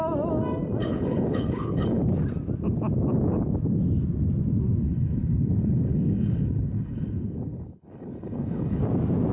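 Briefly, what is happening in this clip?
Steady wind rush and rolling noise while riding a bicycle along a paved path.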